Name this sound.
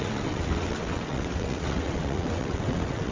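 ocean waves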